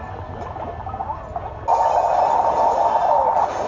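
Soundtrack of a TV episode: faint background sound, then about two seconds in a sudden loud rushing noise that lasts under two seconds and fades.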